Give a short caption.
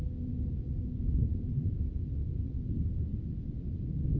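Loud, low, muffled rumbling noise of a covered or mouthed camera microphone.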